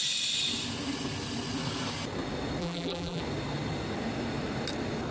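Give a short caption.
Steady metalworking machine noise that changes abruptly several times from clip to clip.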